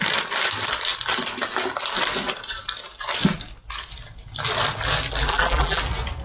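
Clear plastic bag crinkling and rustling in bursts as a toy telescope and its cardboard insert are pulled out of it, with a short pause about three and a half seconds in.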